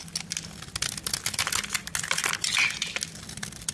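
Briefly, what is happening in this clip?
A craft-knife blade carving a bar of soap with a glitter-crusted top, giving a dense, crisp crackling crunch as shavings and chunks break away.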